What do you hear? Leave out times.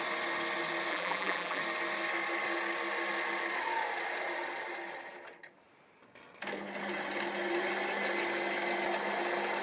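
Milling machine running steadily, with the whine of its spindle drive, as it mills, drills and countersinks an aluminium block.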